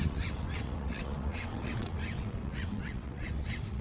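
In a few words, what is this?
bird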